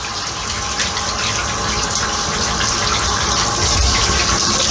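Running water gushing steadily, growing gradually louder.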